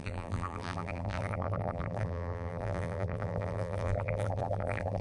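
Water bubbling and sloshing in a bucket as hands reach in for a live fish, over the steady hum of a small battery-powered aquarium air pump.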